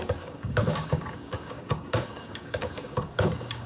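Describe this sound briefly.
3000-grit sharpening stone drawn with light pressure along a steel knife edge held in a guided angle sharpener.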